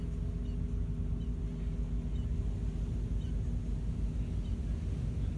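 Steady low outdoor rumble with a faint hum, dotted with faint, short, high chirps.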